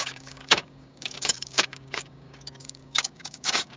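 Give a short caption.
Irregular metallic jangling and clicking, like keys or loose metal rattling, over the steady low hum of a running truck engine.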